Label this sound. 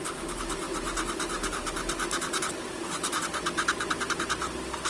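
blending stump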